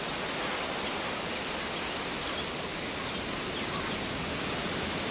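Steady outdoor background hiss with no speech, and a faint high rapid trill passing through the middle.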